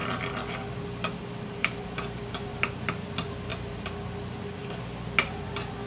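Metal spoon clinking against a small bowl while stirring a thick mayonnaise sauce: light, irregular ticks, with one louder clink near the end. A steady low hum runs underneath.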